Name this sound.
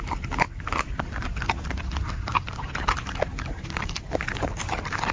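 dog eating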